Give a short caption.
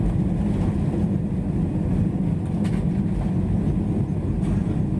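Jet airliner's engines at takeoff power heard from inside the cabin: a loud, steady rumble through the takeoff roll and climb-out.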